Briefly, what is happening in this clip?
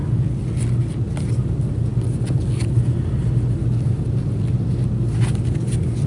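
Trading cards being handled and sorted by gloved hands.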